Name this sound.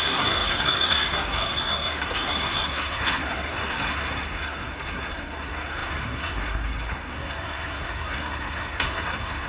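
rain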